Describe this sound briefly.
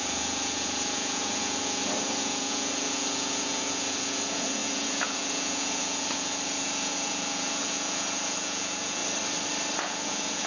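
Large water-cooled diamond circular saw blade of a stone-cutting machine running steadily through stone, a continuous grinding hiss over a steady hum. Three sharp clicks stand out.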